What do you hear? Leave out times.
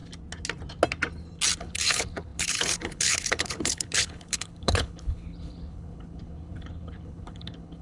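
Hand socket ratchet clicking in quick runs as the lug nuts on a trailer wheel are loosened and backed off.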